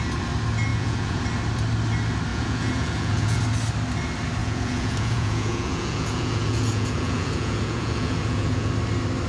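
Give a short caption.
BNSF double-stack freight train passing.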